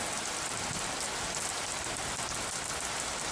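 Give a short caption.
Steady rain falling: an even hiss dotted with many small drop ticks.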